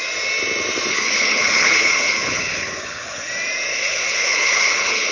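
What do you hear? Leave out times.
Electric hand mixer running, its twin beaters whipping cake batter.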